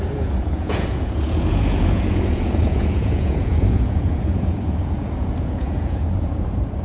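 Outdoor street noise heard while walking along a town street: a steady low rumble, with a sharp click about half a second in.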